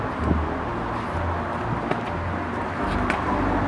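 Steady low rumble and hiss of outdoor background noise, with a few light clicks about two and three seconds in.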